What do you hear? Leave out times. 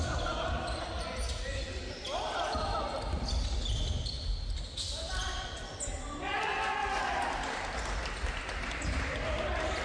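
Sounds of a basketball game in a large gym hall: a basketball bouncing on the wooden floor, mixed with players' and onlookers' voices that echo around the hall.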